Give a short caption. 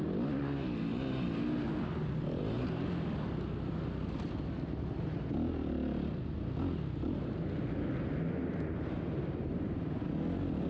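Motocross dirt bike engine running loud, its pitch rising and falling again and again as the throttle is opened and shut around the track.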